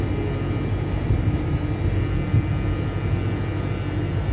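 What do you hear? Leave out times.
Rotary pen-style tattoo machine running steadily as the needle inks a forearm, a constant buzzing whine over a low hum.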